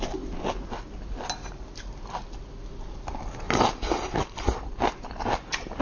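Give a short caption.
Close-miked eating: crisp lettuce leaves crunching and being chewed in quick, irregular bites, with mouthfuls of instant noodles in between.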